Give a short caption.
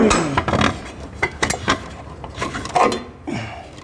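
Plastic parts of a snorkel-top cyclonic air pre-cleaner being pulled apart and handled.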